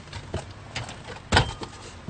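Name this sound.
power drill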